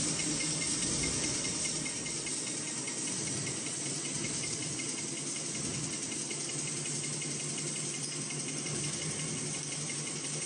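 Napkin paper folding machine running at high speed: a steady mechanical hum and rattle.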